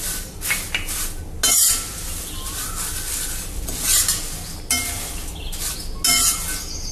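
A flat spatula stirring thin flattened rice (poha) in a stainless-steel kadhai, scraping and clinking against the pan, with several sharper scrapes along the way. The poha is being dry-roasted on a low flame until crisp.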